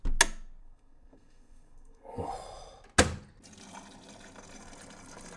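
Coffee-making: two sharp knocks of things being set down, about three seconds apart, then a steady stream of liquid filling a cup.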